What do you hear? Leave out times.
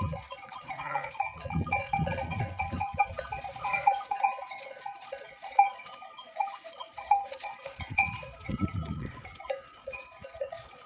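Livestock bells on a browsing flock of goats and sheep, clinking and ringing with many overlapping tones.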